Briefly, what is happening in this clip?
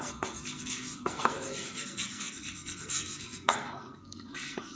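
Chalk writing on a chalkboard.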